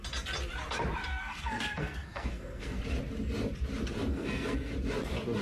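Construction work: scraping and rubbing, with two sharp knocks about one and two seconds in, as cement is mixed and carpenters build wooden formwork for a slab.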